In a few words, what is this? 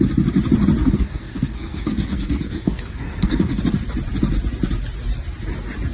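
crayon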